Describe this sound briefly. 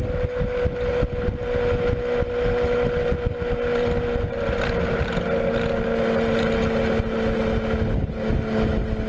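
Sport motorcycle engine pulling away.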